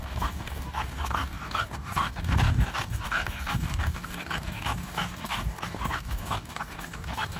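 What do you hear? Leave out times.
A pack of dogs panting rapidly and steadily as they walk on leashes, with a few low thumps here and there.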